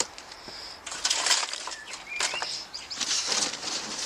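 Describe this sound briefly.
Dry sticks and twigs rustling and clattering as they are pushed into a perforated metal charcoal chimney starter.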